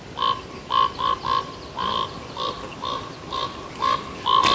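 An animal calling in a faint run of short calls at one pitch, about two to three a second.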